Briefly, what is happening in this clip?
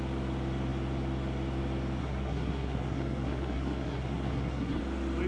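Mahindra eMax 20S HST subcompact tractor's small diesel engine running steadily at a constant working speed while the tractor drives along a gravel driveway.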